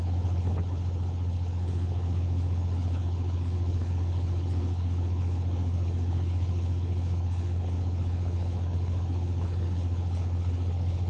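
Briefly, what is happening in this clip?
Motor boat's engine running at a steady low drone while under way, with the rush of water and wind over it.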